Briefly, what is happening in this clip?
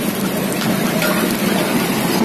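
Paratha sizzling on a large flat griddle (tawa), a steady hiss, with a few short sharp clicks and knocks scattered through it.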